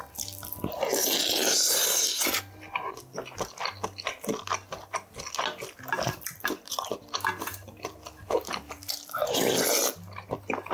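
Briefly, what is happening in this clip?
Close-up eating sounds of yukgaejang soup: several long slurps of broth from a spoon.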